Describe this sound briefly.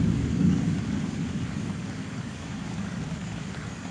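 Thunder rumbling over steady rain.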